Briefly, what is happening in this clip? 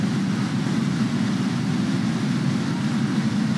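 Steady roar of whitewater rapids, a river in spate rushing over boulders.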